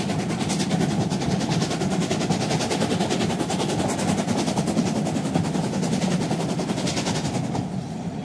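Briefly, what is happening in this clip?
Steady low rumble with fast, dense rattling clicks, like a train running on rails.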